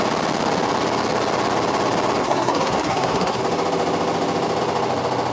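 Bobcat's hydraulic breaker hammering concrete: a rapid, steady stream of chisel blows.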